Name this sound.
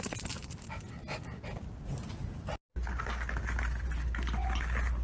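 dog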